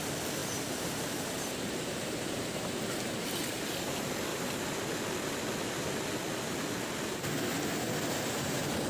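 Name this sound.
stream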